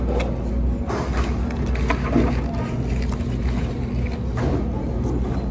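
Restaurant dining-room ambience: a steady low hum with faint voices, and a few short rustles and clicks of food packaging being handled close to the microphone.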